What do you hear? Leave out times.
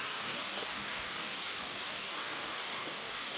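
Steady, even rushing hiss of outdoor ambience.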